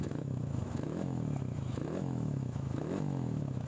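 Kawasaki D-Tracker's single-cylinder four-stroke engine, breathing through its stock muffler with the baffle drilled out, blipped in short throttle bursts about once a second, the pitch rising and falling back to idle each time. The engine has an aftermarket camshaft, which the shop says makes it rev up hard and 'scream' at even a little throttle.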